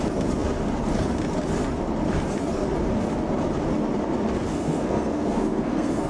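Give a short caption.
Diesel passenger train running steadily along the track, heard from on board: continuous engine and rolling noise with the clickety-clack of the wheels over rail joints.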